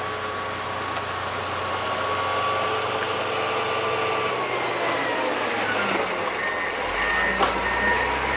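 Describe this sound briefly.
Komatsu GD655 motor grader's diesel engine running as the machine drives closer and passes by, its pitch dipping as it goes past, with the blade cutting dirt.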